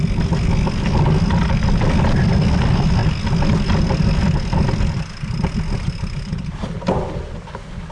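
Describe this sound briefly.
Riding noise from an electric mountain bike on a trail.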